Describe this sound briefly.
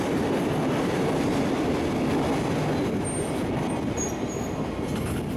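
JR DD200 diesel-electric locomotive running in a rail yard: a steady engine drone with wheel and rail noise.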